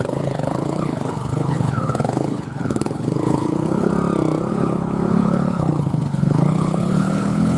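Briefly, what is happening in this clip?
Trials motorcycle engine running at low speed and revving up and down in short throttle blips as the bike climbs over rocks.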